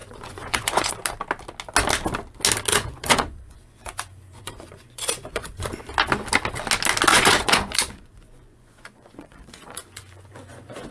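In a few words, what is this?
plastic packaging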